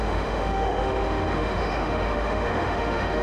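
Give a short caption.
VIA Rail passenger train's stainless-steel cars rolling past, a steady rumble of wheels on rail with a thin, steady high ringing over it.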